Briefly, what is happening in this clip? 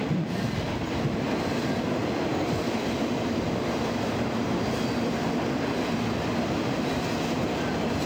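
BNSF intermodal freight train's cars rolling past close by: a steady rumble and rattle of wheels on rail, with scattered clicks over the rail joints.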